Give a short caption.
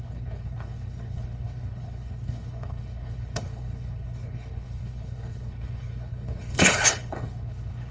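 Scattered metallic clinks and clicks from a bolt and small hand tools being handled among the snowmobile's engine parts, a few at a time.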